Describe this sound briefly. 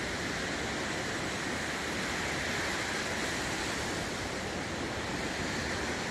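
Surf breaking and washing up a sand beach.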